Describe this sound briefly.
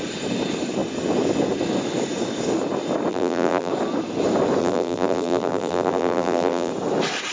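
JNR Class C11 tank steam locomotive venting steam with a loud steady hiss.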